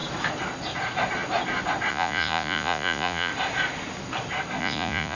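A dog panting, a steady run of quick, even breaths.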